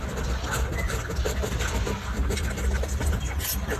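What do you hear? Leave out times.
Rhesus macaque chewing a piece of cucumber.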